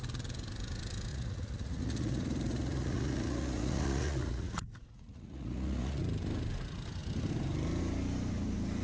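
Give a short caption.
Kawasaki KVF 750 Brute Force quad's V-twin engine running under load, its pitch rising and falling with the throttle as it rides over sand mounds.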